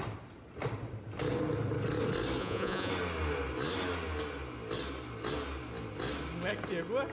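Yamaha DT 180's two-stroke single-cylinder engine, long laid up, fires after two thumps and catches about a second in on gasoline fed into the carburettor. It then runs unevenly, revved up and down.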